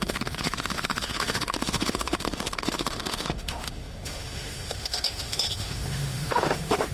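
Spoon beating batter in a steel cup: rapid, even clinking strokes that stop about three and a half seconds in.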